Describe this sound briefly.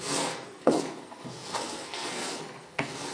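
Paintbrush bristles brushing epoxy across a plywood panel, several strokes in a row.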